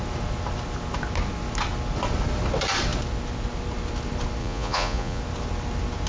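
Steel needle-bearing rollers clicking lightly as they are pressed one by one into the greased bore of a Powerglide planetary pinion gear: a few sparse clicks, the loudest about two and a half seconds in.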